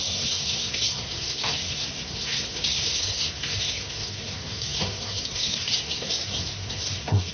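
Kitchen tap running into a sink while vegetables are washed under it, with light knocks of things in the sink. A louder knock comes near the end, and the water shuts off just after.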